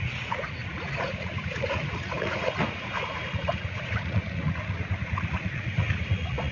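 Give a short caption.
Water splashing and sloshing as a bamboo-framed push net is worked through shallow floodwater.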